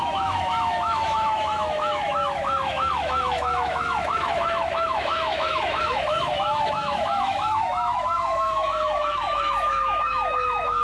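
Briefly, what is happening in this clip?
Fire-and-rescue vehicle sirens.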